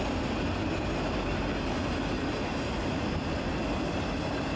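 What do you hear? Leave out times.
Freight train of autorack cars rolling past at close range, with the steady rumble of wheels on rail.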